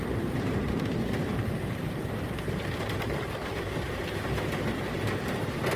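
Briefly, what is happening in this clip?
Steady low rumble inside a car's cabin as it drives slowly on a rain-soaked road: engine and tyre noise on wet pavement.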